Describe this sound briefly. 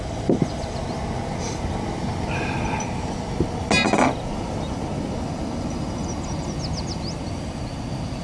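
Knocks and clinks of a fish and tackle being handled on a bass boat's deck.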